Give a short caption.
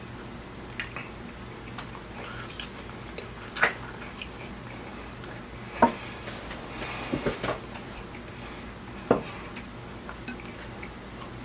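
Close-up mouth sounds of a man eating pressure-cooked ribeye steak by hand: scattered wet smacks and clicks of chewing, about eight sharp ones spread out, over a faint steady low hum.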